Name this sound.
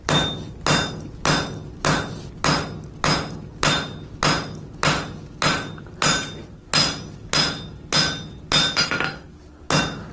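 hammer on anvil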